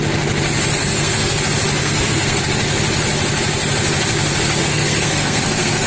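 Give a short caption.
Band sawmill running steadily, its blade sawing lengthwise through a long timber beam over the even drone of the mill's motor.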